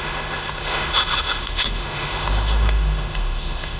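A dog's footsteps and rustling as it comes down off a wooden agility plank onto grass, with one sharp knock just under two seconds in, followed by a short low rumble.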